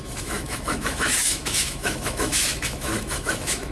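Fabric being rubbed down along a turned seam with a bone-folder creasing tool, a string of short scraping strokes pressing the fold flat.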